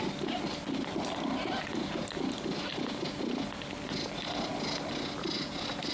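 Maine Coon kitten suckling from a feeding-bottle nipple: a rhythmic run of sucking and swallowing sounds, about three a second, with a short mew right at the start.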